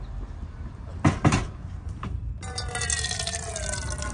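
Water poured from a bottle into a small cooking pot, a steady splashing pour with gurgling tones that slowly fall in pitch as the bottle empties, starting a little over halfway through. Two sharp knocks of gear being handled come just before.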